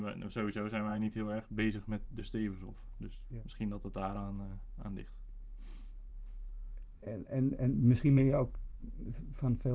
Henk Jan vertelt over geluiden van de Stevenshof
Henk Jan luistert naar de geluiden van molen en vertelt over de geluiden in zijn omgeving
Leiden, The Netherlands, 10 September, 15:07